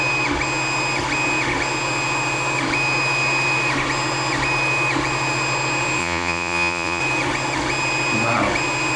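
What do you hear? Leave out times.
3D printer running a print.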